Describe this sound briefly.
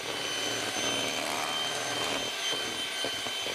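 Electric hand mixer running steadily with an even whine, its beaters whipping heavy cream in a stainless steel bowl until the cream is nearly at stiff peaks.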